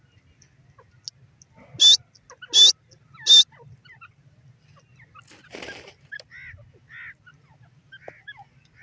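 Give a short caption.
Grey francolin calling.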